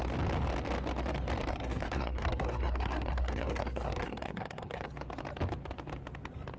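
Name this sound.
fireworks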